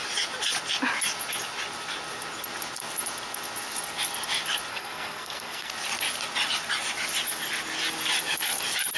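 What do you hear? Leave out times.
Two small pug-type dogs making faint, scattered whimpers and small dog noises while playing and being petted, with a few sharp clicks in between.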